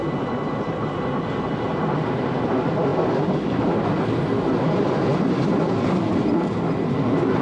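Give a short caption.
Dutch NS commuter train passing over an automatic flashing-light level crossing.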